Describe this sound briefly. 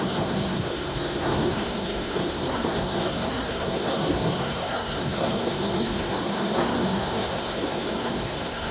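High-speed mini hair dryer blowing: a steady rush of air with a high-pitched motor whine.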